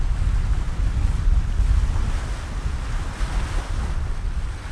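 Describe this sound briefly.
Wind blowing on the microphone over the hiss of water rushing past a sailboat's bow as it sails at speed.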